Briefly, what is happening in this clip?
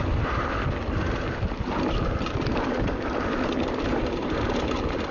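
Mountain bike riding fast downhill on a rocky dirt trail: tyres crunching over gravel and stones, the chain and frame rattling over the bumps, and wind rushing on the mounted camera's microphone.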